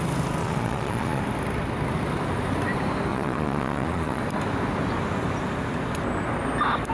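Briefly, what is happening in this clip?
Steady street traffic noise, with indistinct voices of people nearby.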